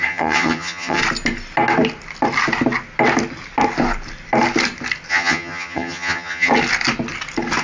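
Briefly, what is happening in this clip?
Wooden pestle pounding vegetables in a wooden mortar, with a metal spoon clinking and scraping against the mortar as it turns the mix.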